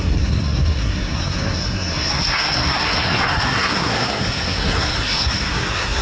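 Gloster Meteor's twin Rolls-Royce Derwent turbojets whining as the jet flies low over the runway to land. Two high whines slide slowly down in pitch over a steady low rumble, with a louder rush of jet noise about three seconds in as it passes closest.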